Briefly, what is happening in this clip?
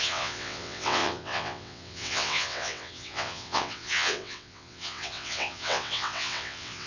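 Water running into a bathtub from the tap in a steady rush.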